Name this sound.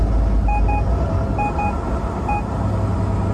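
truck cab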